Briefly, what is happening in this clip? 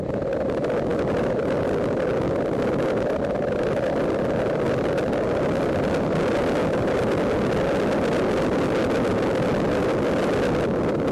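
Suzuki GS500E's air-cooled parallel-twin engine running as the motorcycle pulls away, its pitch rising with the revs.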